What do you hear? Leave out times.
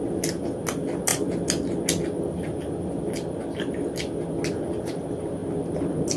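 Close eating sounds: a person chewing fried fish and rice by hand, with many sharp irregular mouth clicks and smacks.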